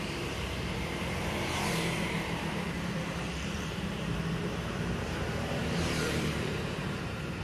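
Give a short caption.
Street traffic: a steady low engine hum, with vehicles passing several times, each pass a swell that falls in pitch.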